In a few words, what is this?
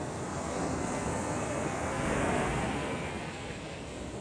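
ocean waves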